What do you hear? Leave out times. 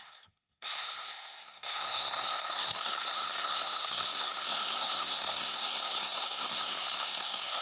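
Cordless battery-powered mini chainsaw running and cutting through a small tree trunk and branch: a steady high motor whine in long runs.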